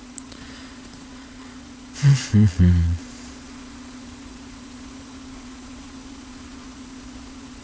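A steady low hum, with three short, low voice sounds from a person a little over one and a half seconds in.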